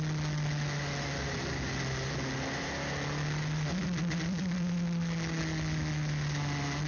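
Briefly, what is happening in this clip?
LMP2 prototype race car's engine running at low revs while the car rolls slowly.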